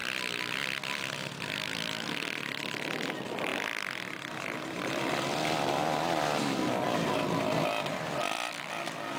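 Several motocross bike engines revving, the pitch rising and falling as the riders accelerate and ease off.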